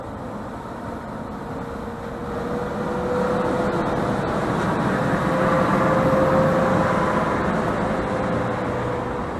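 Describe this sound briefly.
An EP09 electric locomotive pulling an Intercity passenger train away from the platform.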